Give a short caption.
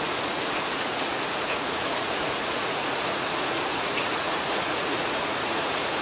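Heavy rain falling steadily, a continuous even hiss.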